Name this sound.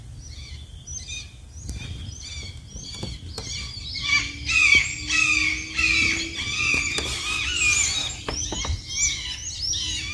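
bird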